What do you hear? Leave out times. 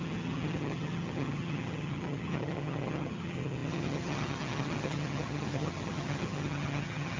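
Heavy military vehicle engines running in several short shots that change abruptly: a steady drone.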